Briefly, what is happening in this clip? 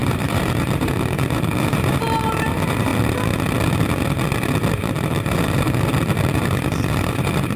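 Fireworks finale barrage: shells bursting in such quick succession that the booms merge into one loud, steady rumble, with sharper reports standing out now and then.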